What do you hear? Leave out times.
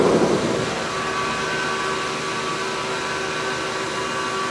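Haas CNC milling machine cutting grade 5 titanium with an end mill under flood coolant.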